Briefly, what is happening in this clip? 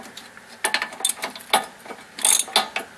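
Ratchet wrench clicking and metal tools clinking while the rear brake caliper bolts are worked loose.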